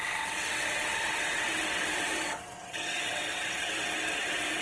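Parting tool cutting into the base of a spinning maple chalice on a wood lathe: a steady hissing cut with a faint whine in it. There is a short pause just past halfway, between one parting cut and the next.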